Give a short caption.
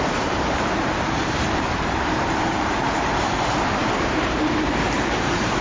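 Busy city road traffic: cars, taxis and buses passing on a multi-lane road, heard as a steady mix of engine and tyre noise.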